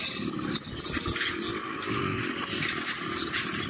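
Motorcycle engines running nearby, a steady rumbling traffic noise.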